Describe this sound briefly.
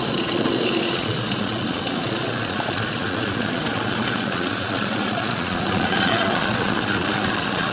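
HO-scale model trains running on the layout: metal wheels rattling and clicking along the rails under a steady high whine.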